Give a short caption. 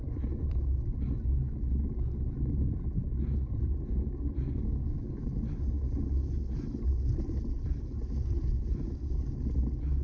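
Wind buffeting the microphone over the rumble of a cyclocross bike riding over rough ground, with scattered clicks and rattles.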